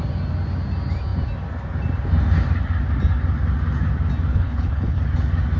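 Deep, steady rumble of a Great Lakes self-unloading freighter passing close by, growing a little louder about one and a half seconds in.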